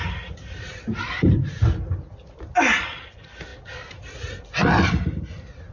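Hard exhales and gasping breaths of a man working through dumbbell clean and presses. Two heavy thumps from the 40-pound hex dumbbells land about one and four and a half seconds in.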